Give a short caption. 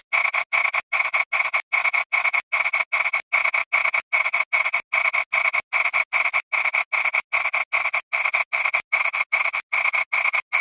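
Audio wrecked by thousands of repeated re-encodings.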